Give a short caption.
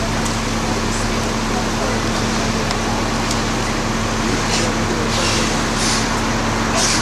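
Bus engine running steadily under way, with continuous road and traffic noise, heard from the upper deck of a double-decker bus.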